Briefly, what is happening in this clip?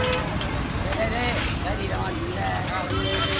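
Vehicle horns honking in busy street traffic.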